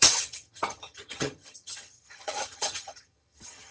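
Craft supplies being handled and tidied on a desk: a string of irregular light knocks, clicks and paper rustles, pausing briefly near the end.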